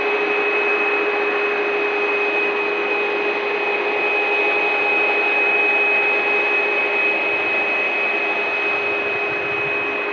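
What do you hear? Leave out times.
Boeing 737 MAX 8's CFM LEAP-1B turbofan engines at taxi thrust: a steady rushing hiss with a high whine and a lower hum.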